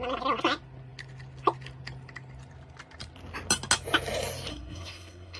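Cooked Boston lobster being pulled apart by hand and eaten: wet shell-and-meat sounds with scattered sharp clicks, louder about four seconds in, and a fork clinking on a plate.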